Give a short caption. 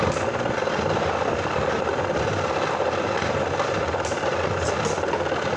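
Two Beyblade Burst spinning tops whirring against each other on a clear plastic stadium floor, a steady rattling whir with a few sharp clacks as they hit.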